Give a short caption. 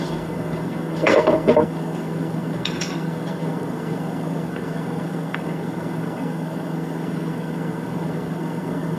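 A metal tool clinking and scraping against a cast iron Dutch oven as it prises off the hardened, baked flour-and-water dough seal round the lid.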